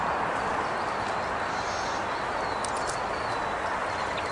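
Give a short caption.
Steady outdoor background hiss.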